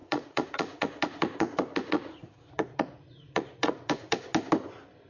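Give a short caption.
Hand-tool work on a wooden boat hull: scraping and rubbing, a single sharp knock.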